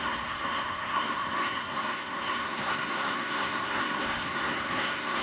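KitchenAid stand mixer running steadily, its wire whisk beating egg whites in a stainless steel bowl as they are whipped into Italian meringue.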